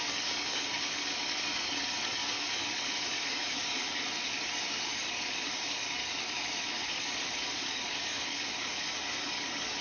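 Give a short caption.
Homemade band sawmill running steadily without cutting, a constant machine drone with a faint hum.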